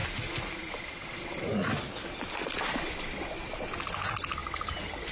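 Savanna ambience of crickets chirping in a steady, even pulse, about two or three chirps a second. About one and a half seconds in, a short, louder animal call falls in pitch, and near the end a brief rapid trill sounds.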